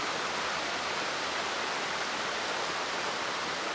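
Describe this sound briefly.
Steady rushing of water flowing over the rocks of a creek, an even hiss that does not change.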